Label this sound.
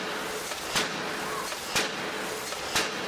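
forging hammer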